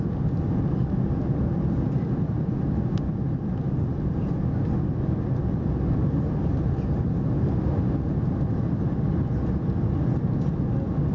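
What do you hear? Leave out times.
Steady cabin noise inside an Airbus A300B4-600 on final approach, heard from a seat over the wing: engine noise and rushing air over the extended flaps, a deep, even rumble. A few faint clicks can be heard over it.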